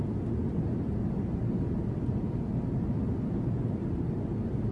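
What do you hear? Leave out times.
Steady low rumble of airport ramp noise from running aircraft machinery, even and unbroken throughout.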